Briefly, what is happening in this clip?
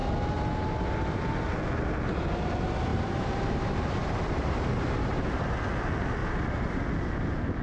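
The 12 kW electric motor and four-speed gearbox of an electric-converted Honda CRF450 dirt bike whining under acceleration, the pitch gliding up through the gears and falling away between them.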